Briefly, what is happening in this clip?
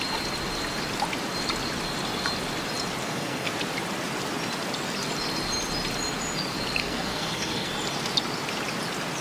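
Flowing stream water with dripping, and birds chirping high above it throughout.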